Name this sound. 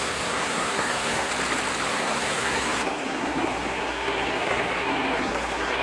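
creek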